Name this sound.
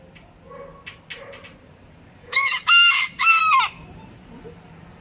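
rooster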